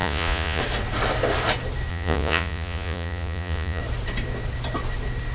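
Scattered light clicks and knocks with soft rubbing as a belt is worked by hand onto a snowblower pulley, over a steady low hum.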